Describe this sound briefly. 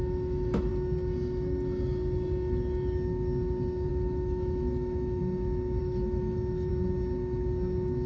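Jet airliner cabin noise while taxiing: a steady low rumble from the engines at idle, with a constant hum over it. There are a couple of faint clicks.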